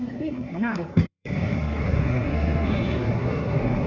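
A steady low motor-vehicle engine hum that starts abruptly after a cut about a second in and runs on at an even level, following a short stretch of speech.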